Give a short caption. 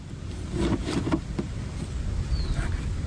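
Knife chopping tomato on a cutting board.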